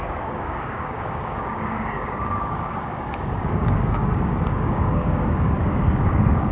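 Low outdoor rumble with no voices, swelling for a few seconds about halfway through and easing off near the end.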